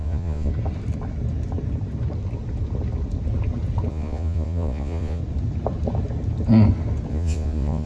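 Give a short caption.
Chicken broth at a rolling boil in a large enamel stockpot: steady bubbling.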